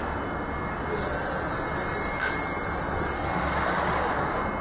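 Electric drive motor and gearbox of a 1/24-scale HBX 2098B mini RC rock crawler whining at a high, wavering pitch under throttle, pausing about half a second in, starting again about a second in, and dying away near the end.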